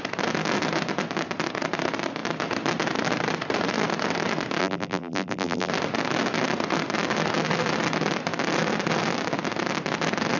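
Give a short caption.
A fireworks display in a dense, unbroken barrage: aerial shells bursting and ground-launched comets firing in quick succession, their bangs and crackle running together.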